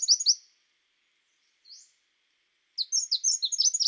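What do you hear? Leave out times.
A songbird singing.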